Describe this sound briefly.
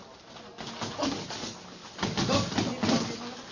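Boxing sparring.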